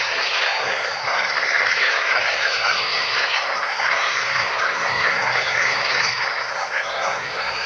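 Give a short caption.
A chorus of many frogs calling over one another, dense and steady throughout.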